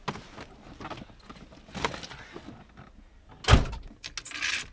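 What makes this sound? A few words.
car keys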